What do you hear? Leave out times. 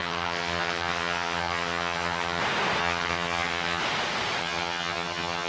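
Steady hiss of surf breaking on a North Sea beach, an even wash of noise with no distinct waves standing out.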